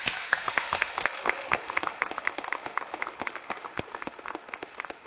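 Audience applauding: it starts suddenly and the dense clapping thins out toward the end.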